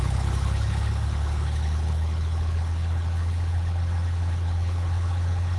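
Cessna 182's six-cylinder piston engine and propeller running steadily at run-up power, around 1,700 to 1,800 rpm, for the pre-takeoff engine check just before the magnetos are tested, heard from inside the cabin as a deep, even drone.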